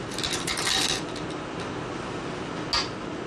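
Go stones clicking: a cluster of small clinks as stones are handled at the bowl, then one stone set down on the wooden Go board with a single sharp click about three seconds in.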